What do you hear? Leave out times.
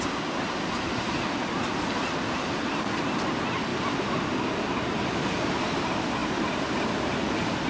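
Ocean surf breaking and washing around large coastal rocks: a steady, continuous rush of waves.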